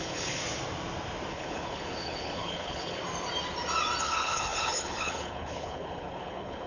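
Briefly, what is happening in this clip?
Sprinter-type diesel multiple unit at the platform, its underfloor diesel engine running with a steady low hum.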